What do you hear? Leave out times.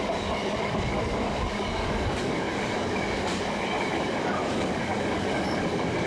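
Container wagons of a long freight train rolling steadily past, the wheels rumbling and clacking over the rail joints, with a few faint high steady tones above the rumble.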